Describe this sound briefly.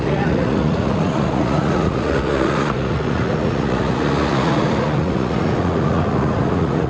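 Vehicle engines running in street traffic, a continuous rumble and hiss.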